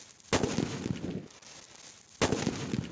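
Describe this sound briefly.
A chakri ground spinner fizzing with a steady hiss.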